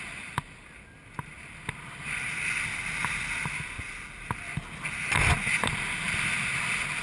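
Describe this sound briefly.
Wind rushing over the camera microphone during parachute canopy flight, swelling and fading, with a few sharp clicks and taps.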